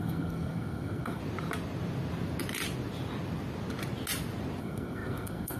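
Small plastic LEGO bricks clicking as they are snapped together and handled, about half a dozen sharp clicks spread over a few seconds, the loudest about four seconds in.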